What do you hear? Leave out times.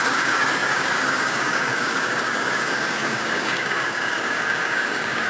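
Tri-ang model train running on the layout's track: a steady high whine from the locomotive's electric motor over the rattle of wheels on rail.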